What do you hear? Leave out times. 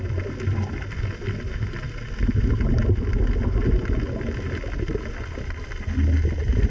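Muffled underwater water noise picked up by the camera.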